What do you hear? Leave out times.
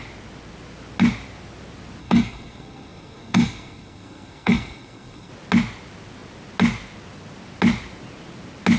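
A hammer striking the top of an 8-foot ground rod, driving it into hard, rocky clay soil.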